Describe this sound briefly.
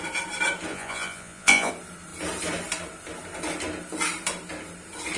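Steel slotted spoon stirring and scraping semolina roasting in ghee around a stainless steel karahi, with metal-on-metal clinks that make the pan ring briefly.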